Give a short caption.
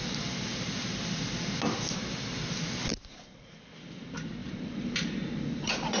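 Hand ratchet wrench on a bolt under the car, its pawl clicking.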